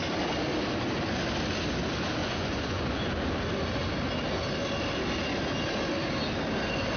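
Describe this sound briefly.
Freight train of autorack cars rolling past close by: a loud, unbroken rumble and clatter of steel wheels on rail.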